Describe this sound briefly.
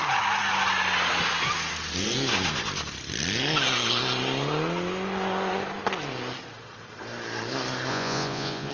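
Rally car engine revving hard, its pitch climbing and dropping again and again through gear changes and corners.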